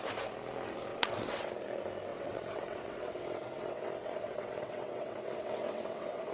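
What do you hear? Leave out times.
Two small vibrating bug toys, cheap Hexbug Nano knock-offs, buzzing steadily as their vibration motors drive them across the hard plastic floor of a laundry basket.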